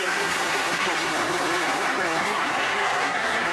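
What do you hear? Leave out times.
A field of dirt-track modified lite race cars running together at racing speed, several engines overlapping, their pitches rising and falling as the cars go through the turns.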